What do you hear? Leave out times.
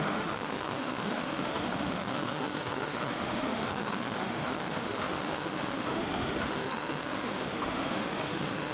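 A row of paper cup forming machines running on a factory floor: a steady, dense machine din with no distinct rhythm.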